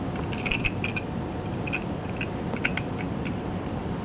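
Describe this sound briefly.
Light clicks and small taps in scattered clusters as a die-cast Tomica toy car is handled and turned over in the fingers.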